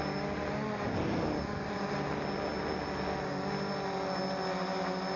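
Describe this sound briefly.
Drone's electric motors and propellers whining steadily, picked up by the onboard camera. The pitch wavers as the throttle shifts.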